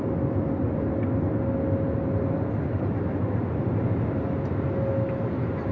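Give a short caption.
Steady cabin noise inside an Airbus A320-family airliner in flight: engine and airflow noise at an even level.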